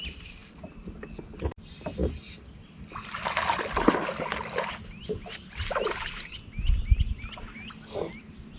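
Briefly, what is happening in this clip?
Water splashing and sloshing around a small fishing boat, with a few dull knocks.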